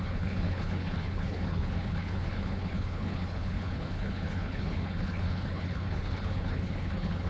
臺中火車站後站, Central Dist., Taichung City - Around the track
For rail, Around the track
6 September, 16:15